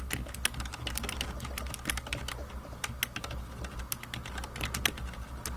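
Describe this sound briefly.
Typing at a medium pace on a Keychron K3 low-profile keyboard fitted with freshly lubed red optical switches: a dense, continuous run of keystroke clicks.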